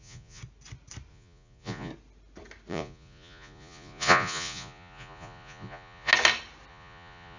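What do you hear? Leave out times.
Clicks and knocks of tools and small parts being handled and set down on a workbench during soldering work on a drill's circuit board.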